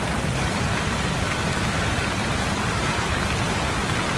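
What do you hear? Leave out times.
Fountain jets spraying into a lake, giving a steady, even rushing of falling water over a low rumble.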